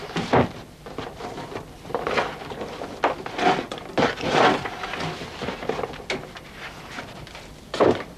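Knocks and thuds of a box being handled, set down and having its lid opened. There is a sharp knock about half a second in, a cluster of clattering knocks through the middle, and another sharp knock near the end.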